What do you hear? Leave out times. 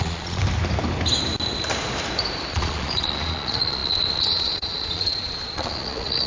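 Basketball game on a wooden indoor court: the ball bouncing repeatedly, with high squeaks of sneakers on the floor and players' voices in the background.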